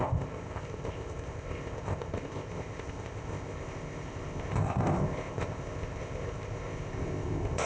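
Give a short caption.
Steady low rumble of wind and road noise from cycling along a paved path, broken by a few sharp thumps.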